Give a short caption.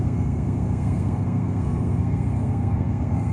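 Interior running noise of a ScotRail Class 158 diesel multiple unit at speed: a steady, loud drone of the underfloor diesel engine mixed with the rumble of wheels on rail.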